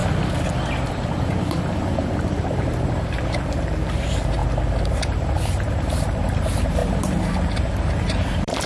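A steel spoon scraping ground spice paste off a stone grinding slab, a few light scrapes and clicks over a steady low hum. About eight and a half seconds in this gives way to the fine crackle and bubbling of curry simmering in an iron karahi.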